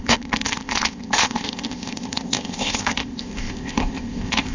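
Paper wrapping crinkling and rustling in the hands as a small packet of trading cards is unfolded, with many short crackles, over a faint steady hum.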